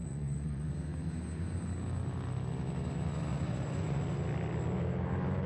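Twin turbine engines of a large RC model jet running at high power as it rolls down the runway on its takeoff run. A steady high-pitched turbine whine sits over a loud, even jet rush.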